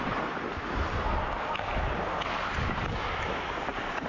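Ice hockey skates scraping and carving across rink ice while a skater moves up the ice, with steady wind rush on a helmet-mounted action camera's microphone. A few sharp clicks and low thuds sound over it.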